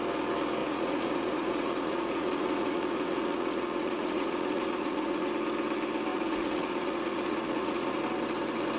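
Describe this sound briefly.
Home electric candyfloss machine running, its motor spinning the heated sugar head with a steady hum while it throws out floss.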